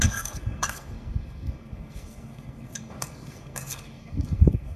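A whole marinated bantam chicken being turned and rolled by hand in a stainless steel bowl: soft handling noises with a few sharp knocks of the bird and bowl, and a short run of louder low thumps near the end.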